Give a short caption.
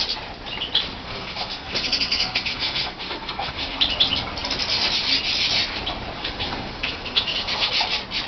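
A mixed group of small aviary finches chirping and twittering almost without pause, with louder, busier spells now and then.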